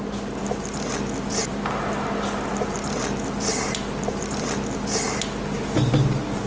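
A bite into a thick, juicy hamburger, then chewing: a few short, soft squishy bursts over a low steady hum.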